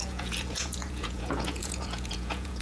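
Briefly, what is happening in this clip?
Close-miked chewing of crispy fried tater tots.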